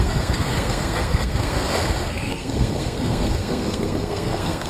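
Steady wind buffeting the microphone of a camera moving down a ski slope, mixed with the hiss of sliding over snow.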